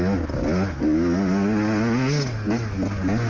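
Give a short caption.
Enduro dirt bike engine under way, revving.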